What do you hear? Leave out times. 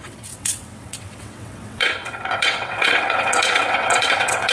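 Marbles rolling along the wavy grooves of a red wooden marble-run slope, clicking and clacking against the wood and each other as they pile up at the gate, in two long bouts with a lull between. Scattered clicks over a low hum come first.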